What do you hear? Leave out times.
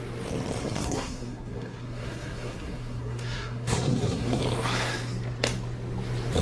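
Empty dishwasher running: a steady motor hum under water swishing and spraying inside the tub.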